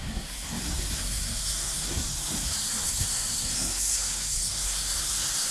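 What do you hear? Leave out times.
Compressed-air paint spray gun spraying in passes.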